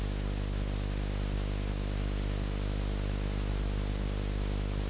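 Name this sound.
camcorder noise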